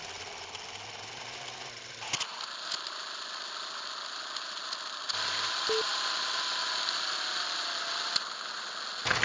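Film projector running: a steady mechanical whir and rattle with scattered clicks, shifting in tone about two and a half and five seconds in.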